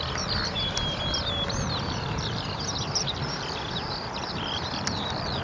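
Many birds chirping and calling continuously over a steady low rushing background noise.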